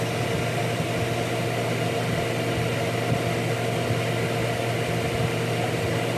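Room tone: a steady low hum over an even hiss, with one faint tap about three seconds in.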